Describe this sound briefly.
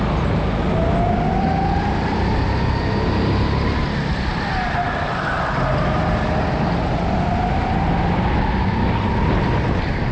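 A go-kart running at speed around an indoor track, heard from the driver's seat, its pitch repeatedly rising and falling as it speeds up and slows.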